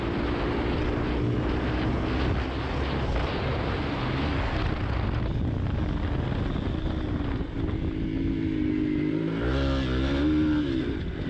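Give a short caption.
Motorcycle engine under way on a dirt track, its pitch rising and falling with throttle and gear changes.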